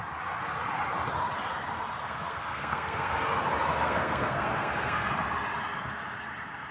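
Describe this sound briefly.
Motorway traffic passing by: tyre and engine noise swells and fades as vehicles go past.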